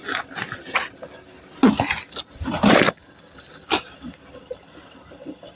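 Handling noises: scattered clicks and rustles, a sharp knock about one and a half seconds in and a louder scraping burst a second later, then another click and a faint steady hiss.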